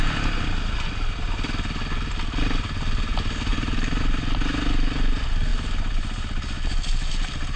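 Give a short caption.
KTM 990 adventure motorcycle's V-twin engine pulling at low speed over loose rock, with stones clattering and scraping under the tyres.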